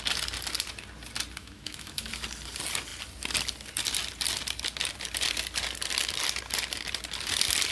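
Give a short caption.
Plastic inner bag of a boxed cake mix crinkling and rustling with irregular crackles as hands squeeze and shake it to empty the dry mix into a stainless steel bowl.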